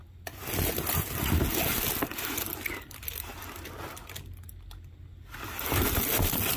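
Clear plastic protective film on a diamond painting canvas crinkling as the canvas is handled and bent. The rustling comes in two spells: one from about half a second in, and a louder one near the end.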